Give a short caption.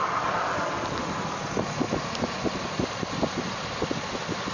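Chevrolet 6.0-liter Vortec V8 idling steadily with the hood open.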